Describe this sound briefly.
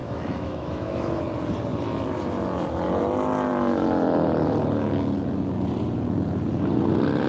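Race-tuned V-twin bagger motorcycles braking into a corner and accelerating out of it, engine pitch climbing, dropping with the gear changes and climbing again several times as they pass.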